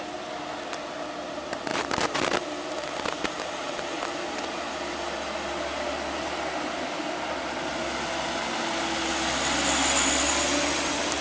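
Diesel engine of a light cargo truck rounding a hairpin bend and driving close past, growing louder to a peak about two-thirds of the way in, with a high hiss at the loudest point, then easing off. A few sharp clicks sound about one and a half to two and a half seconds in.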